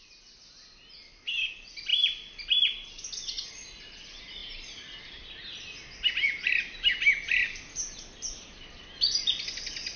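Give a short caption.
Birdsong.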